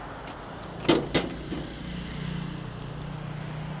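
Road traffic passing on the bridge beside the rider, with a vehicle engine's steady low hum in the second half. Two sharp knocks come about a second in, a quarter second apart.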